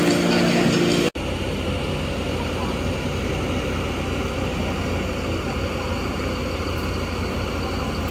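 A steady low rumble of a bus engine idling, starting after an abrupt cut about a second in. Before the cut there is a brief steady hum.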